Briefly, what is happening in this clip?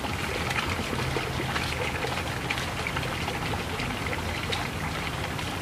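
Water trickling along a small irrigation channel, a steady running sound with faint scattered ticks.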